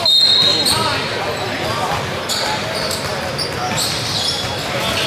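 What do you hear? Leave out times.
A basketball bouncing on a hardwood court in a large gym, struck again and again, with indistinct shouts and chatter from players and spectators throughout.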